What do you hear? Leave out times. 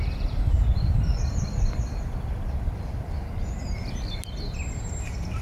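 Outdoor ambience: a gusty low rumble of wind on the microphone, with birds chirping and singing briefly now and then.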